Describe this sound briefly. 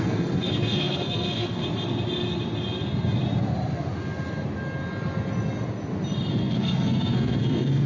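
Road traffic running steadily, with vehicle horns honking several times, in short and longer blasts.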